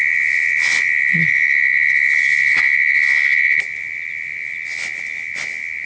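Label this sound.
cricket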